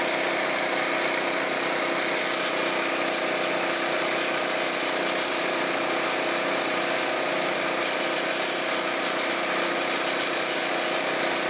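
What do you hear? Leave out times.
UTV engine running steadily while the machine drives at an even pace, a constant hum of several stacked tones.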